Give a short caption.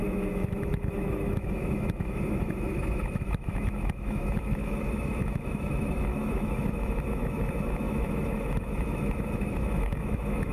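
Wind rushing over the microphone of a camera on an e-mountain bike descending a paved road at speed.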